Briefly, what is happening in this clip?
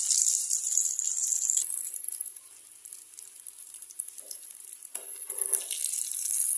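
Breadcrumb-coated potato cutlets sizzling as they deep-fry in hot oil in a wok.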